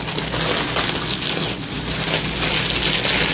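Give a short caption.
Thin plastic produce bag crinkling and rustling as a head of lettuce is handled and pulled out of it.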